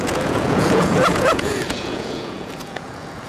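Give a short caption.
Wind rushing over the SlingShot ride's onboard camera microphone as the capsule swings.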